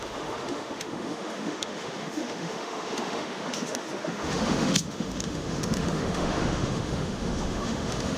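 Steady wind and lapping lake waves, with scattered sharp crackles from a small twig-and-moss fire just catching. From about four and a half seconds in, wind also rumbles on the microphone.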